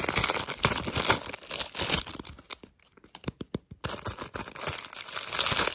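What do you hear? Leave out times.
Clear plastic packaging sleeves being torn open and crinkled by hand as photocard holders are unwrapped, a dense crackling that comes in long stretches broken by short pauses.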